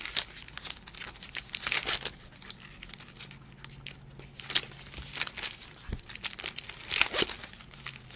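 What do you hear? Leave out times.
Trading-card pack wrappers being torn open and crinkled by hand, one pack after another: a continuous run of irregular crackling rips and rustles.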